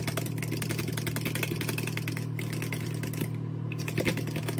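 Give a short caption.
Eggs being whisked in a bowl, a rapid run of clicks over a steady low hum.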